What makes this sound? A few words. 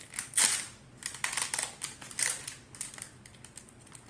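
card pack wrapper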